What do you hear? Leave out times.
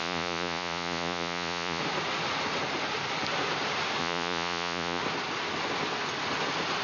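Heavy rain beating steadily on the car's roof and windshield, heard from inside the cabin as an even, continuous hiss and patter.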